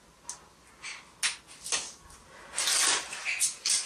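Soft rustling and crinkling of paper backing being handled and peeled off a double-sided rug gripper sticker, in several short scratchy strokes, the loudest about three seconds in.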